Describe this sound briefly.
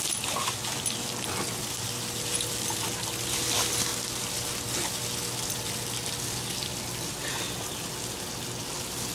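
Water from a garden hose spraying and pattering on grass and leaves, with irregular splashes as a dog snaps and drinks at the stream.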